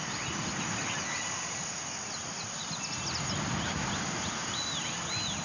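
Tropical forest ambience: a steady high drone of insects with a few short bird chirps, over a low rumbling noise.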